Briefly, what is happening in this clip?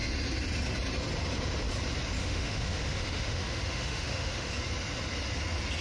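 Container wagons of a freight train rolling across a steel girder bridge: a steady, heavy rumble of wheels on rail, with faint wheel squeal now and then.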